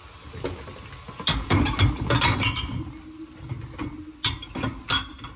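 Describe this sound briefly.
Dishes and bowls clattering as they are set into a dishwasher rack.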